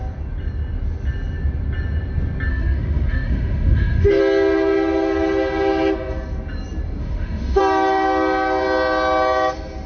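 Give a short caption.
BNSF diesel locomotives' horn.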